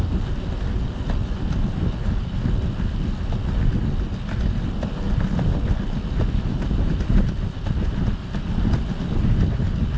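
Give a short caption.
Wind buffeting the microphone: a loud, steady low rumble that rises and falls in gusts.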